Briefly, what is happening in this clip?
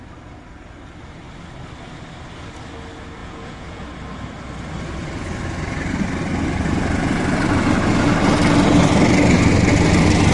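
GE-built CC 203 diesel-electric locomotive running light.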